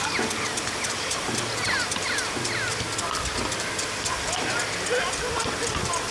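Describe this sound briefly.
Rapid, even ticking of a rotating pitch sprinkler, with short chirps and faint distant voices over it.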